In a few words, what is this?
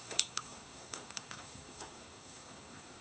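clicks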